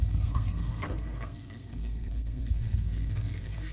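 Experimental improvised percussion: a rustling, scraping noise texture over a low rumble, with one sharp knock about a second in.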